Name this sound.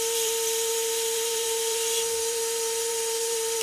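metal lathe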